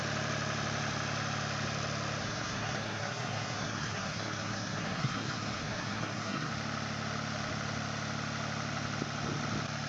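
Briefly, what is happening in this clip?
Small tractor's diesel engine running at a steady speed while it pulls a rotary tiller.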